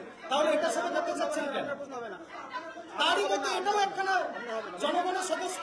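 Speech only: a man talking into microphones.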